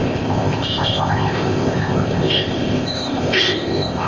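Busy street traffic: motorbikes and cars passing with a crowd talking, and a couple of brief horn toots.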